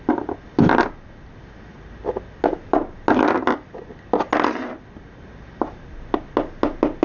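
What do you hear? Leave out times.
Hands moving small plastic Littlest Pet Shop figures on a tabletop.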